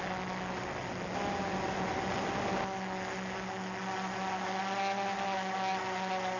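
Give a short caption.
Small quadcopter's electric motors and propellers running with a steady buzzing hum, heard from the camera mounted on the drone.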